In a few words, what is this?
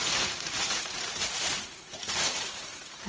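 paper packing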